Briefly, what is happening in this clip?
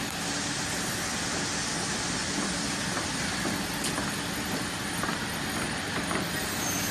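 A steady hum and rumble from a train at a platform in a large railway station, with a constant low drone and no distinct events.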